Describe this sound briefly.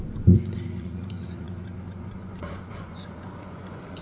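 Clock ticking steadily.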